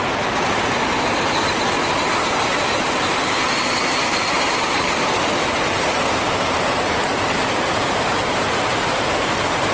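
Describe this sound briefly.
Diesel semi trucks running steadily at low speed, one tractor-trailer backing slowly past at close range, with a constant engine and mechanical noise that does not let up.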